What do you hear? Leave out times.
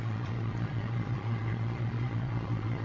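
Steady low hum with a faint hiss, unchanging throughout: background machine or electrical noise in the room.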